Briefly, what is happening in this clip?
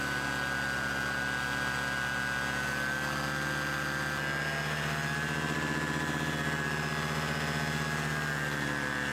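Paramotor engine and propeller running steadily on the ground.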